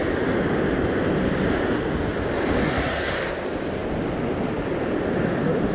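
Ocean surf breaking and washing over rock ledges, with wind rumbling on the microphone. A brief hissing wash comes about two and a half seconds in and stops abruptly a second later.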